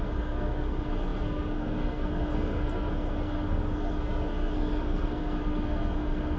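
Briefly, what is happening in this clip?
ČKD Tatra T6A5 tram running along its track, heard from the driver's cab: a steady low rumble of wheels and running gear.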